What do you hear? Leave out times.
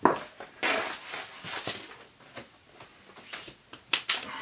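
Packaging and a laptop skin in a plastic sleeve being handled: irregular rustling and crinkling with a few sharp knocks.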